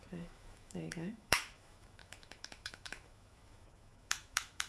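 A voice making two brief sounds, then one loud sharp click about a second in, followed by scattered clicks and a quick run of about five sharp clicks near the end.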